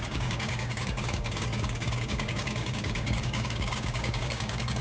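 A car engine idling steadily, a low, even drone with a wash of background noise over it.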